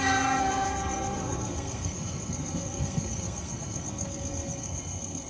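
Train horn sounding one blast of about two seconds, a chord of several pitched notes, then fading to a low rumble of rail traffic.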